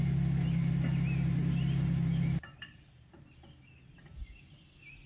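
Pickup truck engine idling with a steady low hum that cuts off abruptly about two seconds in. Birds chirp throughout, plain once the engine sound is gone, with a faint low thump near the end.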